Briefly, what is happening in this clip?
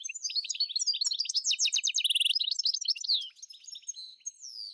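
European goldfinch singing.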